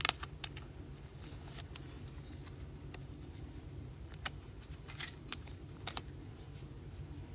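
Baseball cards and a clear plastic toploader handled by hand: scattered light clicks and rustles over a low steady hum.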